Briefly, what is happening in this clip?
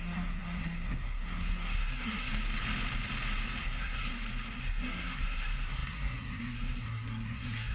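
Toyota Celica GT's 1.8-litre four-cylinder engine revving up and down through an autocross run, its pitch repeatedly rising under acceleration and falling off.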